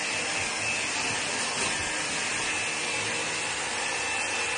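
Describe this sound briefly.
Upright vacuum cleaner running steadily, a high whine over rushing air, while it is pushed across a wooden floor.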